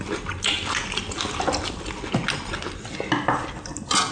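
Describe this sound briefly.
Eating utensils clicking and scraping against bowls and a pot of kimchi stew, in irregular clinks, with wet slurping and mouth sounds in between.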